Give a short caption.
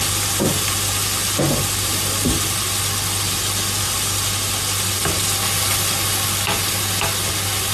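Chopped tomatoes, capers and lime sizzling in hot olive oil in a stainless steel frying pan, with a wooden spatula knocking and scraping against the pan as it stirs.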